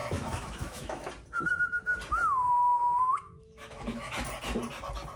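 A person whistles for about two seconds: a held note, a quick upward flick, then a slide down to a lower held note that cuts off sharply. Before and after it, an excited spaniel pants and scuffles around on plastic dust sheets.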